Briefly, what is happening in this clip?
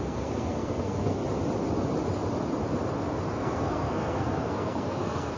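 Small sea waves breaking and washing up a sandy beach.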